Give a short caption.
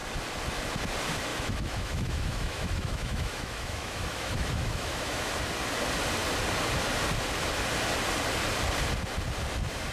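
Loud, steady rush of muddy floodwater churning through a flooded channel, with wind buffeting the microphone.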